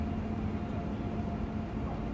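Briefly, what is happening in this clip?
AVE high-speed electric train at a station platform, giving a steady low hum with a constant mechanical rumble.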